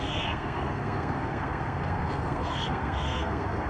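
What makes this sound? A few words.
bird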